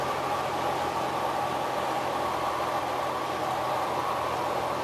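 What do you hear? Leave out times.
Piston engine and propeller of a single-engine high-wing light aircraft in flight, heard inside the cabin as a loud steady drone.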